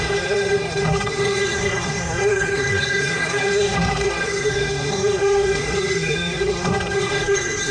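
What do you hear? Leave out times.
CNC router spindle running with a steady high-pitched whine as its cutter carves a wooden cylinder turned on the rotary axis.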